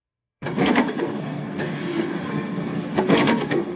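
Mechanical clatter over a steady hiss, with irregular louder knocks, starting about half a second in.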